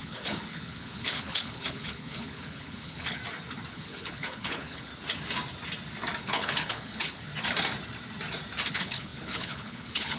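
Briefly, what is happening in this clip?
Several LiuGong hydraulic excavators running steadily while digging, with frequent clanks and knocks from buckets working stony soil.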